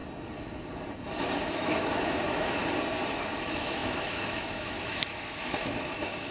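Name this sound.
cutting torch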